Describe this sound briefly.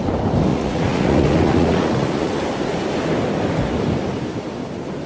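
Ocean waves washing.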